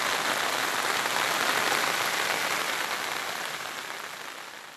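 Heavy monsoon rain and water, a steady hiss that fades away over the second half.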